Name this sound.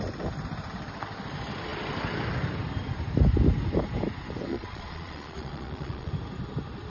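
motorcycle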